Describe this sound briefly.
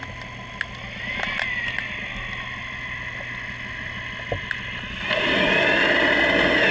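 Boat engines and propellers heard underwater.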